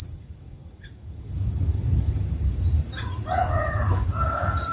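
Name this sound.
flycatcher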